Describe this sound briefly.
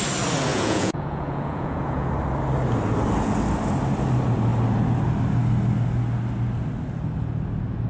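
Jet engines of Boeing 737 airliners on landing approach. The first jet's loud rush of engine noise.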